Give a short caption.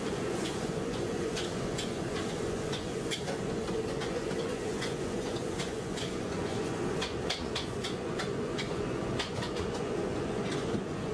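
Metal ladle scraping and clanking against a steel wok, with many quick knocks, as noodles are stir-fried, over a steady rushing noise from the wok's gas burner.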